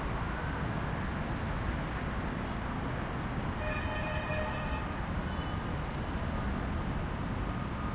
Ambience of city at night from the window